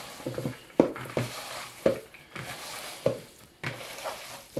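Hands kneading raw beef and lamb mince in a plastic bowl: wet squelching and squishing, with a sharper push about once a second.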